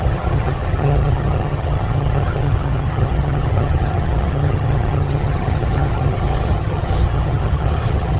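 Boat engine idling, a steady low rumble with a faint steady hum, and a few light crackles a little past the middle.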